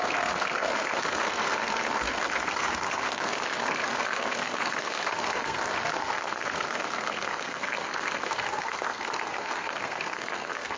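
Audience applauding, a dense steady clapping that fades away toward the end, with a couple of brief high held tones above the clapping.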